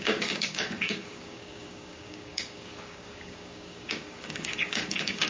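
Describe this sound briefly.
Two quick runs of light, sharp clicks and taps, most likely a Harley-Davidson front brake master cylinder lever being pumped to bleed air out of the system.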